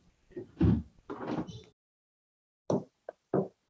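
A low thump about a second in, then three short knocks or clicks near the end, heard through a video call's gated audio.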